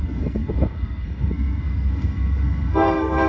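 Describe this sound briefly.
Diesel freight locomotive, a GE Dash 9, passing close with its engine rumbling loudly.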